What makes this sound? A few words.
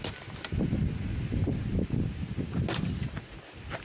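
firewood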